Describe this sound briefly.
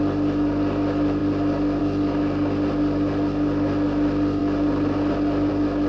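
Processed field recording of a refrigerator's hum: a loud, steady drone with one strong mid-pitched tone and several fainter steady tones above and below it.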